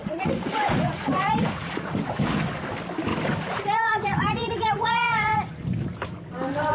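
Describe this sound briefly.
Pool water splashing and sloshing as a child runs and stumbles inside a clear inflatable water-walking ball on the surface. Children's voices call out several times over it.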